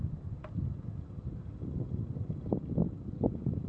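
Car driving along a road, heard from inside: a steady low road and engine rumble with wind noise on the microphone.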